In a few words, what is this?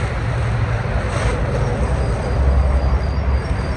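tarp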